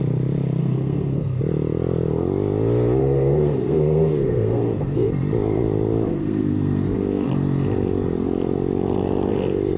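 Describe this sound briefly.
Motorcycle engine heard close on board while the bike is ridden over a dirt trail. It revs up and down repeatedly, its pitch rising and falling with each throttle opening and gear change.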